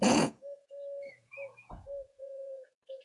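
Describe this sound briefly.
People trying to hold back laughter.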